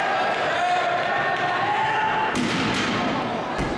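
A gymnast's vault in a gymnasium over echoing crowd chatter: a sharp thud about two and a half seconds in from the takeoff on the springboard and vault table, then a deeper thud near the end as he lands on the landing mat.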